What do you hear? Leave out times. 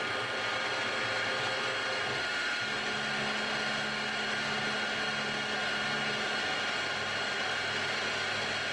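CNC milling machine spindle running at 3000 RPM, a two-flute quarter-inch end mill cutting through a thin sheet-metal panel, with the hiss of a coolant spray at the cutter. A steady machine whine with several held tones.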